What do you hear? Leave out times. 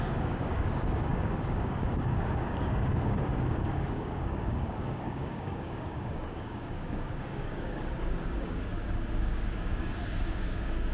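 City street traffic.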